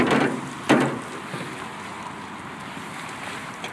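Wood fire burning under a pan on a wire-mesh grill, a steady low hiss with two short louder sounds in the first second and a faint click near the end.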